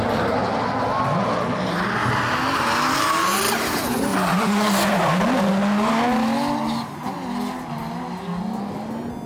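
Two drift cars running in tandem, their engines revving up and down with the throttle while their tyres squeal as they slide sideways.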